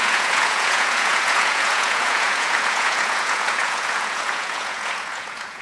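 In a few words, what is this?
applause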